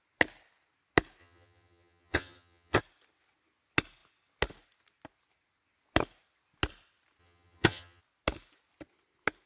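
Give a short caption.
Large saw-backed bushcraft knife chopping into the base of a thin, mossy sapling.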